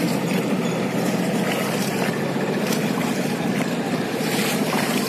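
Wooden river passenger boat under way: a steady low engine rattle with wind and water noise.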